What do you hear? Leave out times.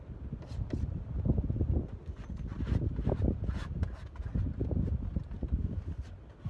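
Strong, gusty wind buffeting the microphone.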